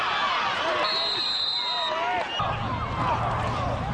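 Several people talking and calling out over one another, indistinct, with a brief high steady tone lasting about a second near the middle.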